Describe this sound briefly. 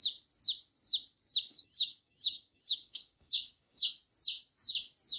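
Baby chicks peeping.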